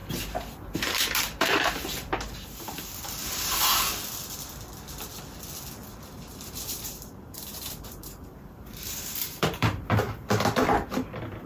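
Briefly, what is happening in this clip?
Thin plastic produce wrapping crinkling and rustling as groceries are handled, with scattered clicks.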